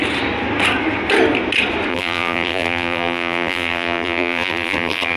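Footsteps and light scuffs on a concrete roof: a few scattered short clicks over a faint steady hiss.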